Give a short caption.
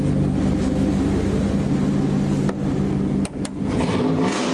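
Dodge Dakota pickup's engine running steadily through a new exhaust with a 12-inch glass pack muffler and dual tailpipes with chrome tips, a steady low exhaust note.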